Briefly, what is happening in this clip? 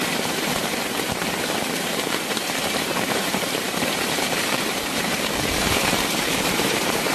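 Rain falling steadily on forest leaves and ground, an even hiss of many drops.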